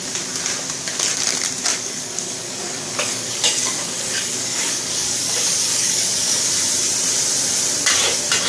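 Prawns, scallops and chicken sizzling with a steady hiss in a hot wok while a spatula stirs them. Now and then the spatula scrapes and clacks against the wok, with several clacks close together near the end.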